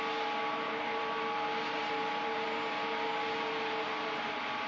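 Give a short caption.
Chiller plant-room machinery running with a steady loud drone and several steady whining tones.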